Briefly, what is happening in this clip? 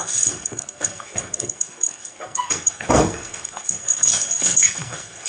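Boston terrier twisting and scratching itself on a wood floor: its collar tag jingles in quick, irregular clicks and its paws and body scuff the floor.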